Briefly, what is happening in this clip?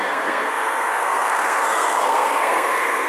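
Steady noise of heavy city traffic on a wide road, vehicles passing, the sound swelling and easing.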